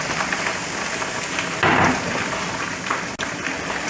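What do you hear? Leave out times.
Pot of water at a rolling boil, a steady bubbling hiss.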